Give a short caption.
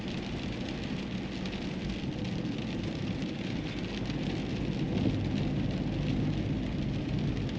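Steady noise of a car driving: tyre noise on the road surface with a low engine hum.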